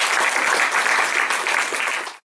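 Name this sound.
audience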